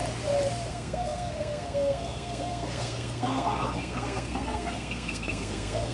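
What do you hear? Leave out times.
Domestic hens clucking while they feed.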